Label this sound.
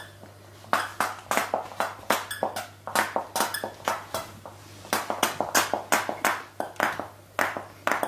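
squeaky toy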